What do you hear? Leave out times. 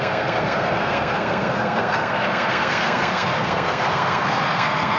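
Western Maryland Scenic Railroad 734, a 1916-built 2-8-0 Consolidation steam locomotive, working a freight train upgrade: a loud, steady roar of exhaust and rolling train with no distinct beat.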